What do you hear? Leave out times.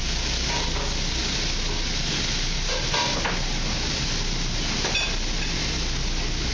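Steady, loud noise of a busy restaurant cooking line: sauté pans sizzling on a gas range under a running exhaust hood fan.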